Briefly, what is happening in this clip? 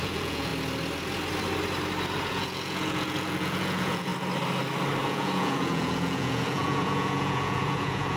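Sonalika tractor's diesel engine running steadily while it drives a rotary tiller through the soil.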